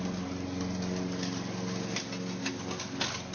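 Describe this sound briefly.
Gas engine of a remote-controlled robot lawn mower running steadily as the mower drives across the grass.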